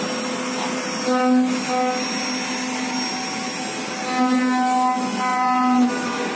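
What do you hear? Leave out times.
CNC router spindle running at speed with its cutter carving a relief pattern into a wooden panel: a steady high whine over the hiss of cutting.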